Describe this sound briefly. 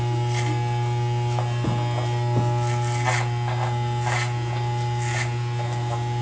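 Corded electric hair clipper with a guard buzzing steadily as it cuts short hair, with repeated short rasping strokes as it is run up through the hair.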